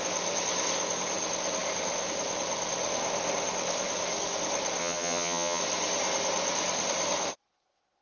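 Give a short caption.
Light handling clicks.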